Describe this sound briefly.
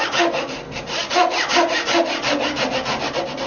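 Japanese backed pull saw (dozuki) cutting through wood by hand: steady back-and-forth strokes with a ringing tone from the blade, pausing briefly a few times.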